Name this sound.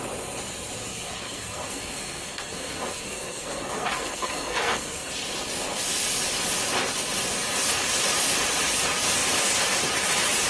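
torch flame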